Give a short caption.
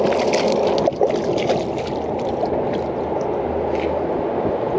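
Steady rush of fast-flowing river water.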